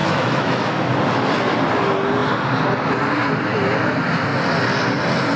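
Several dirt-track race cars running at speed around the oval, their engines merging into one loud, steady drone.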